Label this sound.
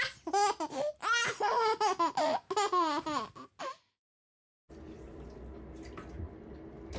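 baby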